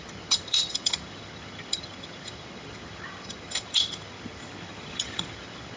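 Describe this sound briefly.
.22 LR cartridges being pressed one by one into a rifle's small detachable box magazine: scattered sharp metallic clicks as the rounds snap into place.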